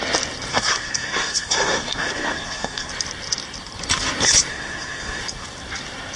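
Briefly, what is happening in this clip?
Footsteps crunching through shallow snow, a steady run of short crunches with a couple of sharper knocks.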